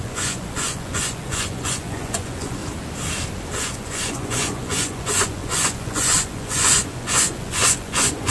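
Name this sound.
sponge rubbing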